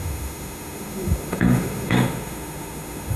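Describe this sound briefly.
Hands tossing salad leaves in a stainless steel bowl: faint soft rustling.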